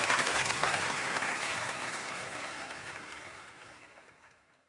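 Audience applauding, a dense patter of many hands clapping that fades steadily away until it is gone near the end.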